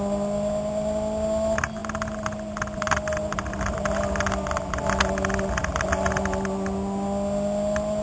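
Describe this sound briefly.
Car engine heard from inside the cabin at speed on a racetrack.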